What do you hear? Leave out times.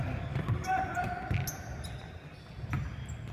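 Basketball game on a hardwood gym floor: a basketball bouncing with dull thumps, and sneakers squeaking in short high chirps several times as players cut and stop.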